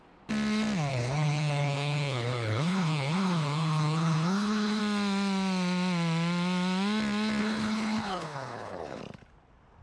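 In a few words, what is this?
chainsaw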